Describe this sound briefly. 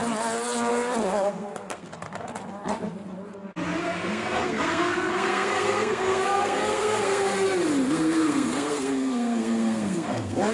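Competition car engines revving hard through a tight bend. First a rally hatchback's engine climbs and falls through gear changes. After an abrupt cut, an open-frame buggy's engine revs high, its pitch swooping down and back up as it brakes and accelerates again.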